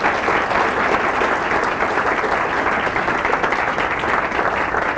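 Audience applauding, the dense, steady clapping of many hands, thinning slightly near the end.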